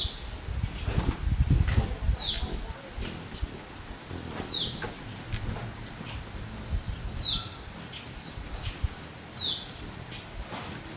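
A bird repeating a short, high call that slides downward, about once every two seconds. Two sharp clicks and a low rumble around one and a half seconds in are heard among the calls.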